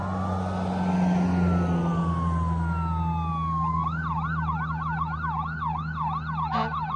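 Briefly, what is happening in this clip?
Fire engine siren approaching from a distance: slow rising and falling wails.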